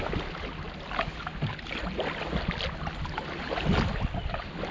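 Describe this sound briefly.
Kayak paddling: the blades of a Braca VII Max paddle dipping and pulling through calm river water on alternate sides, with small splashes and drips.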